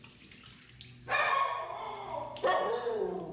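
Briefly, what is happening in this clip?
Water splashing in a basin as a face is rinsed by hand.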